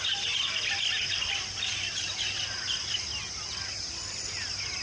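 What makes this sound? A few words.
birds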